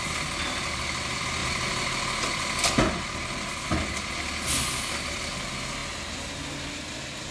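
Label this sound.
garbage truck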